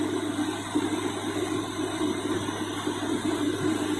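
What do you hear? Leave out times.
Cabin noise inside a turboprop airliner on descent: a loud, steady rushing from the propellers and engines over a deep steady hum.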